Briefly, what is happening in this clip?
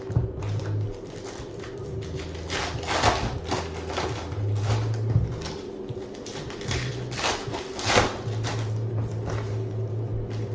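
Foil trading-card pack wrappers crinkling and tearing as packs are ripped open by hand, in irregular sharp crackles, with cards being handled.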